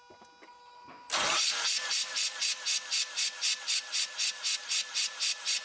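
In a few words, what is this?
engine cranking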